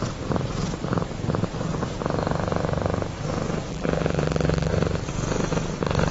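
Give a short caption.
Domestic cat purring steadily.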